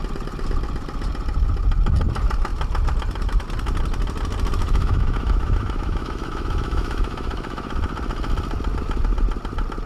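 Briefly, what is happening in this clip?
Kubota ZT140 single-cylinder diesel engine of a two-wheel walking tractor running steadily with an even, knocking beat, working under load as it pulls a trailer through deep rice-field mud.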